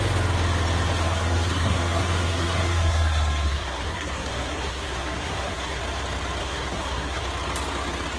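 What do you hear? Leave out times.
1949 Farmall Cub's small four-cylinder engine running with a strong, uneven low hum.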